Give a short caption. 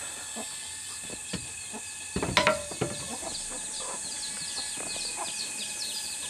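Countryside ambience: a steady high-pitched drone with rapid high chirping and a few sharp knocks.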